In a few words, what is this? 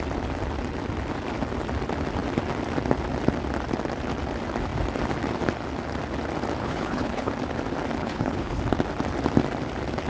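rain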